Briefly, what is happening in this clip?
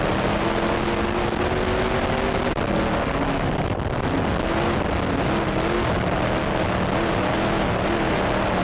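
IMCA dirt modified's V8 engine under race load, heard from inside the cockpit, loud and constant. Its pitch rises and falls over and over.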